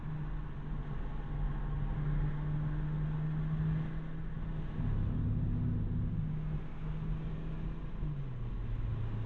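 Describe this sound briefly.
Skoda Octavia RS245's 2.0 TSI turbo four-cylinder heard from inside the cabin, running under throttle at speed.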